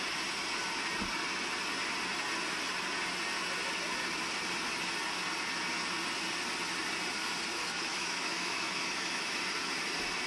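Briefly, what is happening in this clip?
Band sawmill running steadily, its blade cutting lengthwise through a large squared log.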